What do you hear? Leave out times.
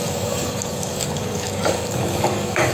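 Wooden spatula stirring and pressing a thick tomato-and-pea masala in a kadhai, scraping and knocking against the pan over a steady low sizzle of frying. The masala is being mashed while it fries so the tomatoes break down.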